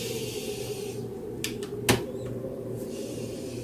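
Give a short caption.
A pipe smoker's breath, faint, with the pipe stem in his mouth.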